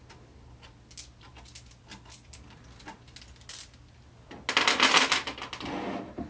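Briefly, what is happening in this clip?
Loosened steel ring-gear bolts being picked out of a differential carrier by hand: small metal clicks and rattles.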